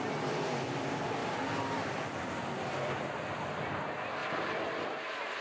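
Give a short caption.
IMCA dirt-track modified race cars racing around the oval with their engines at speed.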